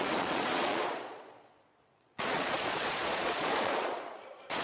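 Bursts of automatic gunfire. The first burst is already going and dies away by about two seconds in, a new one starts abruptly just under halfway through, and another starts near the end.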